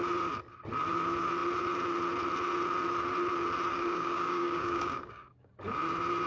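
Electric countertop blender motor running at speed, blending milk and ice cream into a frothy milkshake. It stops briefly about half a second in and again for about half a second shortly before the end, starting up again each time, as the blender is pulsed.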